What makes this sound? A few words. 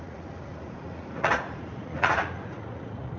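street ambience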